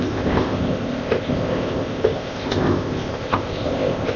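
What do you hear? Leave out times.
Rotary dairy cup filling and sealing machine running: a dense clatter of clicks and knocks from its mechanism over a steady machine hum.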